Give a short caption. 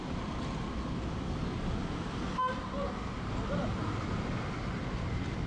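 Steady low road rumble while riding an electric scooter over paved street, with no engine note.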